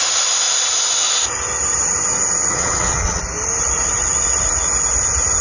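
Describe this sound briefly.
Handheld electric paint sprayer running as it sprays lacquer onto timber beams: a steady hiss of air and atomised spray over a faint steady motor tone.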